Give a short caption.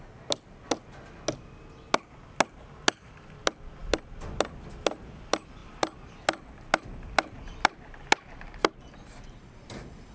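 Hand hammer striking repeatedly.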